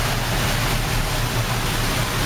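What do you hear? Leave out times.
Small ornamental waterfall, water pouring in many thin streams over a stone ledge into a pool: a loud, steady rush of splashing water.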